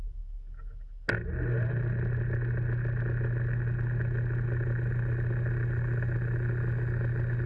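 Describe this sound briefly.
Smithy combination lathe-mill running, its chuck spinning an aluminium workpiece.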